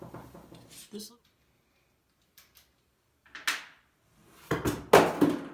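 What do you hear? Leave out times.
Sharp metal clicks and knocks from a precision rifle bipod being handled and its legs worked, in a small room.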